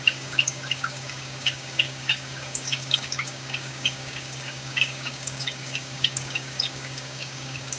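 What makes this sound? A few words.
cat drinking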